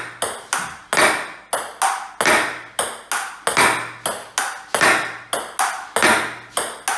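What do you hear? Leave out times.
Celluloid-type table tennis ball in a continuous solo rally against an MDF rebound backboard.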